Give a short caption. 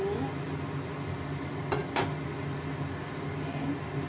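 Cooking oil heating in a nonstick frying pan on an induction hob: a steady faint sizzle over a low hum.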